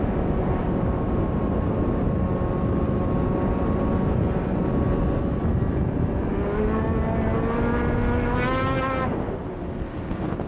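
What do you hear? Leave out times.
Snowmobile engine running at trail speed.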